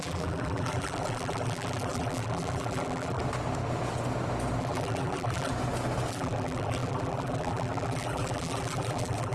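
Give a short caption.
Steady low hum of kitchen machinery with scattered light clicks and taps of work.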